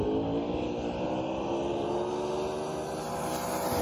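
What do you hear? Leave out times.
Drag-race car engine at full throttle, its pitch climbing slowly and steadily.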